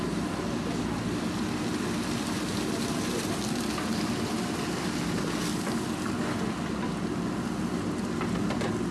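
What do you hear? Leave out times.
JCB 3DX backhoe loader's diesel engine running steadily under digging load as the backhoe arm works, with a few sharp knocks from the bucket and arm.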